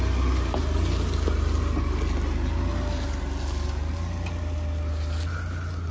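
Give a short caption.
Range Rover driving.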